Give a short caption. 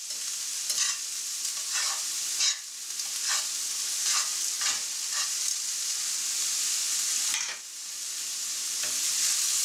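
Beef strips sizzling in oil in a frying pan over high heat, frying rather than stewing, with a knife, fork and spatula clicking and scraping against the pan as the meat is cut up and turned.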